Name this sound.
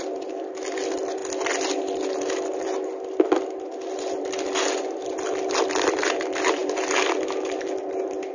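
candy wrapper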